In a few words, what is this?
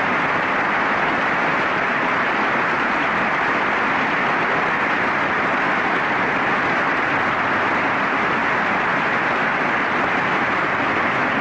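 applause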